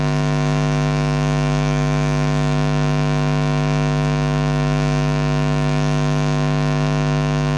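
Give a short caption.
Loud, steady electrical mains buzz in the microphone and sound-system feed: a low hum with many overtones that does not change.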